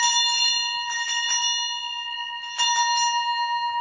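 Altar bell (Sanctus bell) at Mass, shaken in two bursts, one at the start and another nearly three seconds in, its ring carrying on between them. It marks the epiclesis, as the priest extends his hands over the offerings before the consecration.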